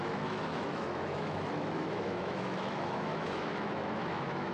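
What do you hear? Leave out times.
Engines of several LMP3 prototype race cars running at racing speed on the circuit, their pitch rising and falling over and over as the cars accelerate, shift and pass.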